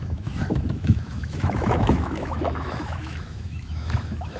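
Water splashing and sloshing at the side of a plastic fishing kayak as a catfish is landed in a net, with small irregular knocks on the hull and wind rumbling on the microphone.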